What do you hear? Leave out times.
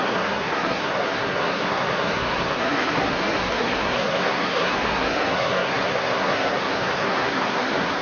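Rushing water of a shallow, boulder-strewn mountain river running over rapids: a steady, even rush that holds at the same level throughout.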